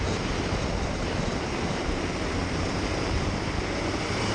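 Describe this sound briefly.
Paramotor's engine and propeller running steadily in flight, a loud, even drone that does not change.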